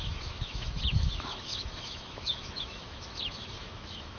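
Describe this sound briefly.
Small birds chirping over and over in the background.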